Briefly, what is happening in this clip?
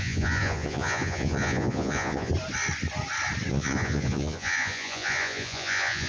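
Gusting wind from an arriving dust storm buffeting the microphone in an irregular low rumble.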